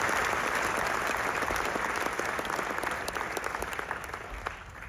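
Audience applauding: a dense round of clapping that thins out and fades away over the last two seconds.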